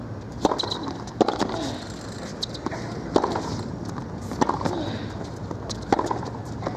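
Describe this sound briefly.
Tennis rally.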